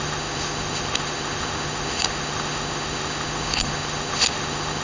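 Four sharp, irregularly spaced clicks over a faint steady hiss. Two small ones come early and two loud ones come about four and four and a half seconds in.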